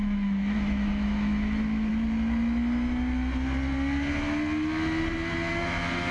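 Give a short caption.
Kawasaki ZX-10RR's inline-four engine at racing speed, heard from on board: the revs sink and rise as the bike brakes and accelerates through corners.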